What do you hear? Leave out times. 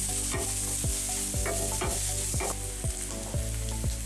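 Finely chopped red onions frying in hot oil in a kadai.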